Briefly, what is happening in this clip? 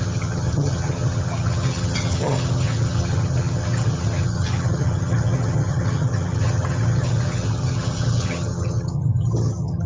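Kitchen tap running steadily into a stainless-steel sink as vegetables and dishes are rinsed under it, with a few sharp clinks and knocks of dishes against the sink. A steady low hum sits underneath.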